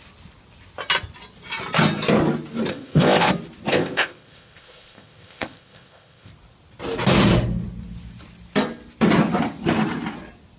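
Hot sauna stones and metal clattering and knocking in bursts as the stones are shifted from a wheelbarrow into the sauna gondola's metal stone basket, with the loudest bang, followed by a short low ring, about seven seconds in.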